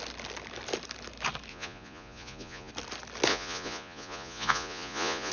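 Plastic packaging bag crinkling and rustling as it is opened and a piece of clothing is pulled out, with a few sharper crackles.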